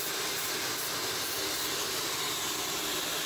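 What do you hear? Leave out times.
Handheld hair dryer blowing with a steady rush and hum.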